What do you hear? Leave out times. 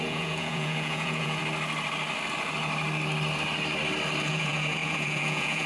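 Large-scale garden-railway train of tank cars rolling past on outdoor track.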